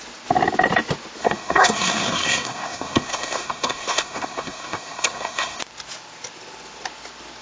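Metal clanks and knocks about half a second in, then a short scraping slide, as the T-slotted table of an Atlas horizontal milling machine is handled and fitted onto its saddle. Light scattered clicks and taps of metal parts follow.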